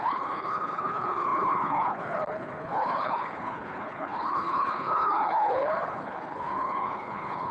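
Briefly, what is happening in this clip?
Eachine Wizard X220 racing quadcopter flying on a 4S battery: its four brushless motors and three-blade 5-inch props whine, the pitch swooping up and down with repeated bursts of throttle.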